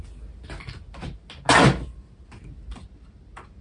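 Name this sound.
machine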